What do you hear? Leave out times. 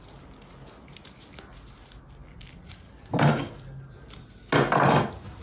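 Soft squishing and small clicks from gloved hands handling marinated meat.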